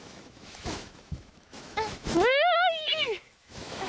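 Fabric rustling and camera handling inside a blanket fort, then about two seconds in a child's drawn-out wordless vocal sound lasting about a second, rising and then falling in pitch.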